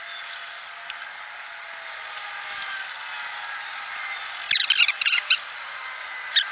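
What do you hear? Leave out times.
Handling noise from working on a small sheet-metal furnace shell lined with ceramic wool.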